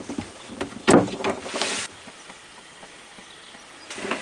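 Plastic plumbing fittings and clear tubing being handled and worked under a sink: small clicks and knocks, one sharp click about a second in followed by a brief hiss, then a few more clicks near the end.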